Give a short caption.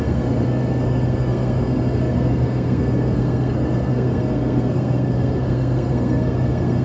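Steady cabin drone of an Embraer ERJ-135 regional jet in flight, from its two rear-mounted Rolls-Royce AE 3007 turbofans and the airflow over the fuselage.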